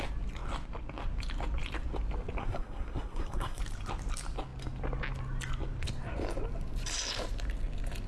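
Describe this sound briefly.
Close-miked eating of marinated prawns.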